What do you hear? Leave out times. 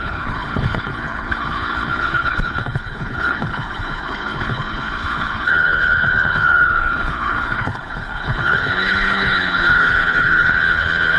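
Balkan 50's small single-cylinder two-stroke engine running under way on a dirt trail.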